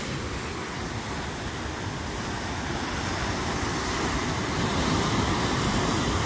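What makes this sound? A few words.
ocean waves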